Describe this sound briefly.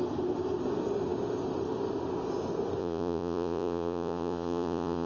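JR 185 series electric train accelerating away from the platform.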